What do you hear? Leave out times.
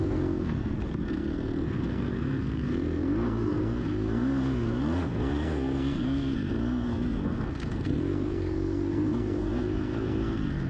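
GasGas EX 250F four-stroke single-cylinder dirt bike engine running hard on a trail ride, its pitch rising and falling as the throttle is opened and rolled off.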